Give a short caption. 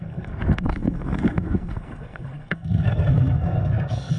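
A scuba diver breathing through a regulator underwater.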